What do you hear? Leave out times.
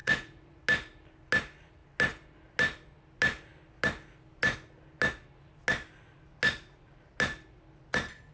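Hand hammer striking hot steel rebar on an anvil.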